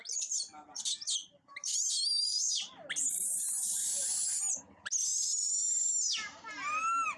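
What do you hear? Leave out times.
Infant long-tailed macaque screaming and crying: runs of short, rising-and-falling squeals broken by a few long, shrill screams. This is the distress calling of a baby left by its mother.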